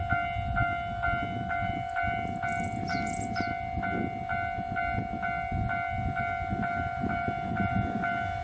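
Japanese level-crossing warning bell ringing steadily, about two strikes a second, over the low rumble of an electric train pulling out of the station toward the crossing.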